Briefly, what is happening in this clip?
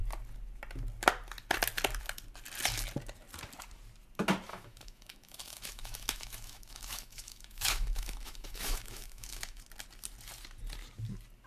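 Foil wrapper of an Upper Deck SP Game Used hockey card pack being torn open and crinkled in the hands, in irregular crackly bursts over a low steady hum.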